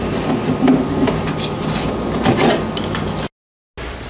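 Light scrapes and clicks of a wall switch cover plate being unscrewed and taken off, one about a second in and a cluster around two and a half seconds; the sound cuts off suddenly near the end.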